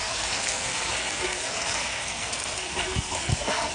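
Fish and prawn pieces sizzling steadily in hot oil in an iron kadai, with a few light knocks of a steel slotted spoon against the pan about three seconds in.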